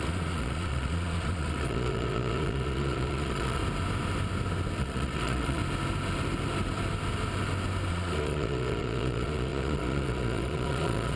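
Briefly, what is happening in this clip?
Motorcycle engine heard from the rider's own bike under way, its pitch stepping up and down with throttle and gear changes, over a steady rush of wind.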